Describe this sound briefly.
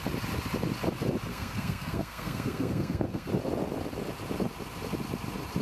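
Truck engine idling steadily, the HIAB crane lorry standing by to lift the pole.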